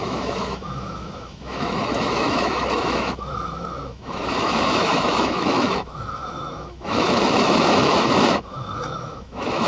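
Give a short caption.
A man blowing long, steady puffs of breath onto the smouldering ember inside a piece of tinder fungus, about ten blows with short pauses to breathe in between. The blowing feeds air to the glow to grow it into a bright ember.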